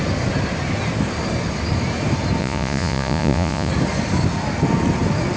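Steady low rumble of a motor yacht's engines as it cruises slowly past, mixed with general outdoor noise.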